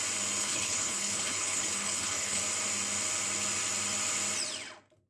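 Arçelik hand blender motor driving its chopper-bowl attachment, running steadily as it blends a frozen-fruit, milk and ice-cream milkshake. Near the end it is switched off and its whine falls as the motor spins down. After a brief stop it starts up again.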